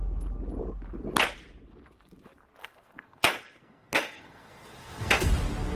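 Pistol shots fired outdoors in a practical shooting stage: four single shots spread out, the middle two close together, each with a brief ringing echo.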